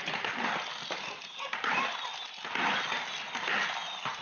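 Friction-powered toy semi truck cab rubbed back and forth on a wooden floor, its plastic wheels rolling and the friction motor's gears whirring in strokes about once a second as the flywheel is wound up.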